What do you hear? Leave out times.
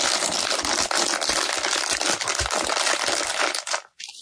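Clear plastic packaging bag rustling and crinkling as it is handled.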